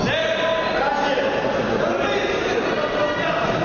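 A judoka thrown down onto the tatami with a thud just after the start, followed by loud, drawn-out shouting from voices around the mat over the constant chatter of spectators.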